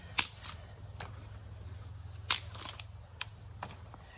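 Dry twigs snapped by hand, a series of sharp cracks: two close together near the start, a louder pair about halfway through, then two lighter snaps.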